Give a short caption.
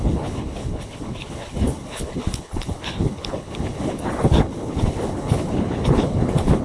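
Arabian horse moving fast on grass, its hoofbeats thudding on the turf, with heavy wind buffeting the rider's camera microphone throughout.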